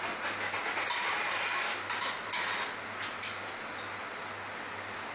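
Metal cookware and utensils clanking at a commercial gas range, with a few sharp knocks between about one and two and a half seconds in and another near three and a half seconds, over a steady low hum.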